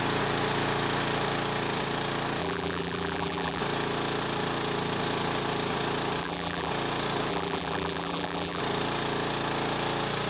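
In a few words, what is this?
small engine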